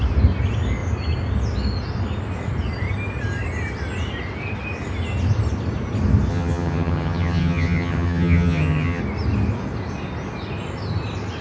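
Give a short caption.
Several small birds chirping and singing over outdoor background noise.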